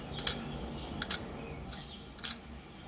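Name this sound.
toy car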